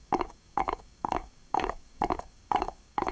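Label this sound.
horse hooves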